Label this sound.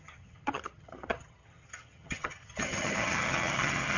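brush cutter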